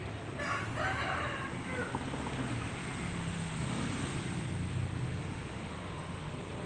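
An animal call of about a second, about half a second in, over a steady low rumble.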